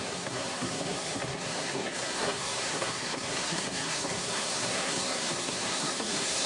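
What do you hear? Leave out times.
Steam passenger train with a 4-4-0 locomotive rolling past at close range, a dense rumble with steam hissing.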